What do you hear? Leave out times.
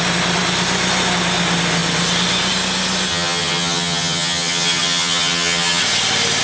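Wood-Mizer LT35 portable band sawmill running steadily, its blade sawing through a walnut log.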